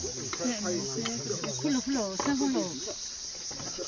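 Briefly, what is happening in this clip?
A steady, high insect chorus of crickets runs throughout, with people's voices talking over it and a few light clicks, likely a serving spoon against the plate and pots.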